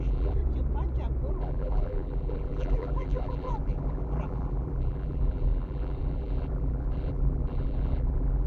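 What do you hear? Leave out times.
Car interior noise while driving on a city street.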